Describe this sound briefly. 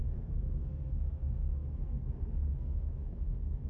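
Steady low rumble of a car's engine and tyres heard inside the cabin while driving slowly at about 20 km/h.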